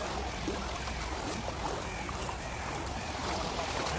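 Knee-deep floodwater sloshing and swirling around the legs of people wading through it, a steady watery noise.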